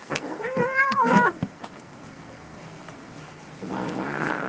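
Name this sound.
cat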